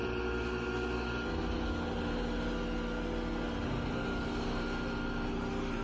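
Gasoline backpack leaf blower engine running steadily, with the rush of air from its blower tube.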